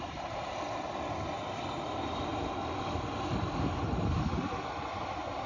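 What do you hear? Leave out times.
Garrett TPE331-10 turboprop engines of a Twin Commander starting up with five-blade MT propellers.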